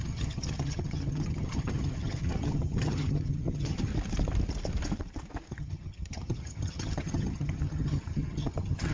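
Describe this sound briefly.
Mountain bike riding fast down a rough dirt trail: the tyres rumble over the ground, and the bike and camera rattle and knock many times over bumps and roots.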